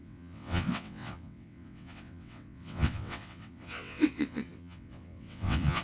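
Motocross bike being kick-started: three hard kicks on the kickstarter, roughly two and a half seconds apart, each a thump with a clatter. The engine does not catch.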